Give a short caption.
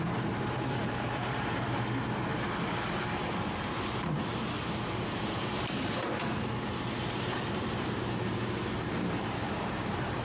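Automatic noodle-dough sheeting machine running with a steady hum as its rollers and conveyor roll out a sheet of ramen dough. About five short clatters fall at irregular intervals.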